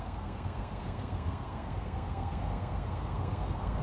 Walking Festival of Sound
13 October 2019
Under metro bridge, rain, tweeting brids, LNER train
England, United Kingdom, 13 October 2019